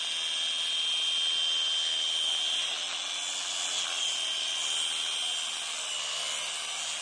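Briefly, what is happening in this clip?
DeWalt angle grinder with a cut-off wheel grinding continuously through the steel shackle of a Kryptonite U-lock, with a loud, steady high whine.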